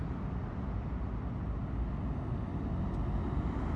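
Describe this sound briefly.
Road traffic at a city crossroads.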